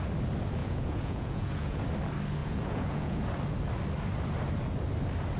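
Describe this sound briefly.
Sea-Doo GTI 130 jet ski with a four-stroke Rotax 4-TEC engine running steadily at cruising speed across open sea, its drone mixed with water rushing and spraying off the hull. Several louder splashes come as the hull slaps through the chop, and wind buffets the microphone.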